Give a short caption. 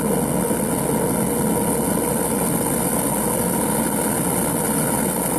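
Cook's Essentials 2-quart electric pressure cooker giving a steady hiss at its lid valve while it comes up to pressure. The hiss starts abruptly just after the opening and holds level.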